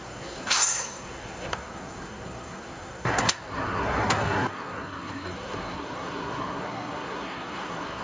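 A few sharp metallic clanks, the loudest about three seconds in as an iron street gate is opened. Then steady city street traffic noise.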